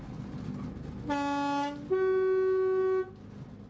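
Class 122 diesel railcar's two-tone horn sounding a warning for a level crossing: a short lower note, then a longer higher note, over the steady running noise of the railcar.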